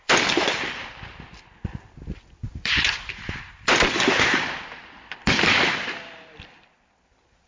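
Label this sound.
rifle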